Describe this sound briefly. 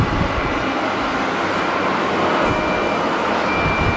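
Twin-engine widebody airliner's jet engines at takeoff power during the takeoff roll, a steady roar, with gusts of strong wind buffeting the microphone.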